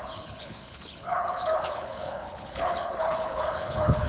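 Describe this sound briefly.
A dog whining: three long, high-pitched whines one after another.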